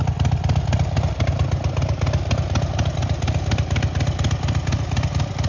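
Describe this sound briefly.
2013 Harley-Davidson Dyna Wide Glide's V-twin engine idling steadily, with a low, rapid pulsing.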